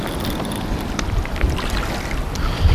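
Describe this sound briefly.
Wind rumbling on the microphone over the rush of a fast-running river.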